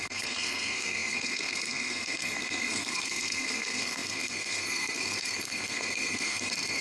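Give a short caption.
Wood campfire crackling, with a dense run of small sharp pops and snaps over the steady rush of the flames.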